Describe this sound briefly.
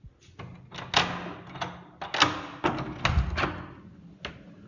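Brass doorknob turned and a wooden door unlatched and opened.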